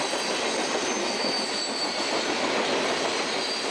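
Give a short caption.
Freight locomotive horn sounding a chord.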